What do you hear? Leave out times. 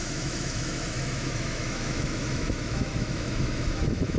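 2017 Land Rover Discovery Sport's turbocharged four-cylinder engine running steadily in Park at about 2,000 rpm, heard inside the cabin with the ventilation fan blowing.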